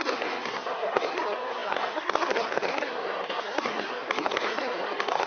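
Fireworks display: aerial shells bursting overhead in a rapid, unbroken volley of bangs and crackling.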